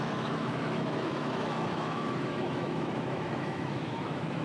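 Steady background noise, an even hum with no distinct events.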